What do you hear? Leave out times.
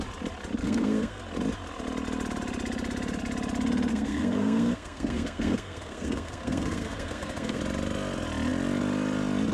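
Enduro motorcycle engine revving up and down over and over in short throttle bursts.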